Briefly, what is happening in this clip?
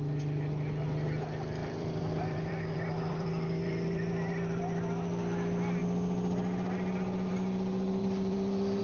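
Dodge Ram diesel pickup pulling a sled at full throttle.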